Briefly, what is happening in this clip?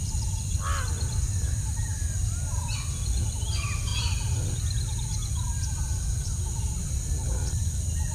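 Birds calling and chirping at scattered moments over a steady high insect drone and a low background rumble.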